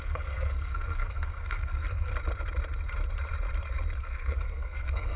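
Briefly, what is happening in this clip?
Loud steady rumble of wind and motion on a camera riding a six-dog racing kart, with scattered clicks and rattles from the kart running over the trail.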